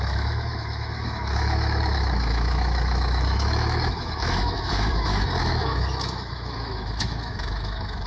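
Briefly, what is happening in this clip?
Ford farm tractor's diesel engine working under load as its front dozer blade pushes soil.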